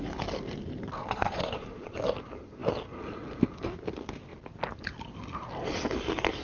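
A person biting and chewing crunchy food close to the microphone, with irregular crunches and crackles.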